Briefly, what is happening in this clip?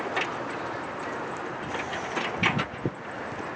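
A pickup-based snowplow truck's engine running as it creeps through a cone course.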